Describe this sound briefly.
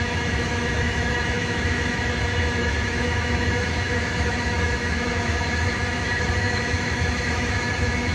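Freight train of BCNAHL open wagons, hauled by a WAG-9HC electric locomotive, rolling along the track: a steady rumble with a continuous hum of several tones over it.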